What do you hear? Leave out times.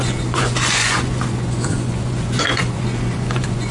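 Scattered light taps and clicks of thin laser-cut wooden pieces and a small super glue bottle being picked up and set down on a wooden tabletop.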